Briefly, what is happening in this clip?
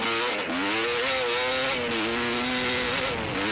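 GR7 250 two-stroke enduro motorcycle engine, heard from on board, revving up and falling back again and again as the rider rolls the throttle and shifts along a dirt track. The bike is being ridden gently while it is run in.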